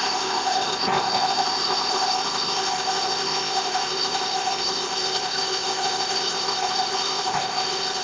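Electric stand mixer running at a steady speed with a constant motor whine, its flat beater mixing chocolate buttercream frosting in a stainless steel bowl. Two light knocks, about half a second in and near the end.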